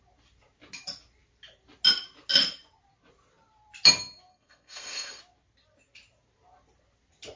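Stainless-steel chopsticks and spoons clinking against bowls and a metal tray during a meal: sharp ringing clinks about two, two and a half and four seconds in, the last the loudest. A short burst of noise follows about a second later.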